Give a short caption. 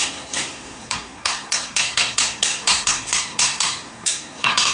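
A hand hammer strikes red-hot steel on an anvil, forging the jaw of a pair of fireplace tongs.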